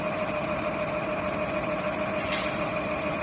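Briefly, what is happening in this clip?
Common rail injector test bench running.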